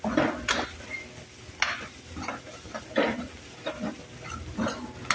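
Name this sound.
ladle stirring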